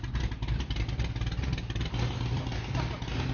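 Carbureted engine of a pro street Oldsmobile Starfire idling steadily, a loud low rumble close by.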